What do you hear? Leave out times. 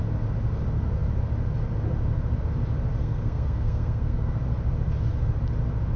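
Steady low rumble and hum of background noise, even and unchanging throughout.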